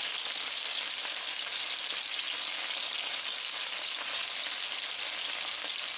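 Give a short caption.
Breaded fish fillets frying in shallow oil in a nonstick skillet: a steady sizzle with fine crackling.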